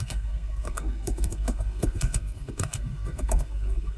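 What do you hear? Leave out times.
Typing on a computer keyboard.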